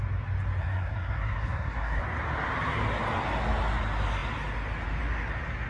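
A car passing on the road, its tyre and engine noise swelling in the middle and fading away, over a steady low rumble.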